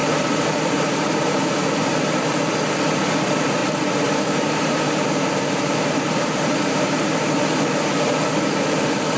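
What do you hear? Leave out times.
Single-engine light aircraft's engine and propeller droning steadily in cruise flight, heard from inside the cockpit.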